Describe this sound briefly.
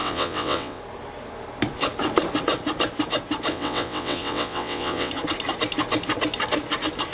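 A metal hand plane shaving a dovetailed drawer side to flush a repaired joint.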